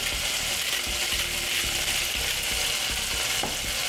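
Chopped peppers, spring onion, garlic and tomato frying in olive oil in a saucepan: a steady sizzling hiss.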